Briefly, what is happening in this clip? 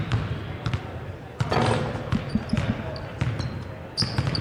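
Basketballs bouncing on a hardwood gym floor during warm-ups: irregular thuds from several balls, with short high squeaks of sneakers and a murmur of voices in the large hall.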